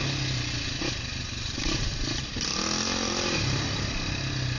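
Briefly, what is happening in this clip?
Off-road vehicle engine running under load on a rough dirt trail, revving up and easing off again and again, with clatter from the machine over rocky ground.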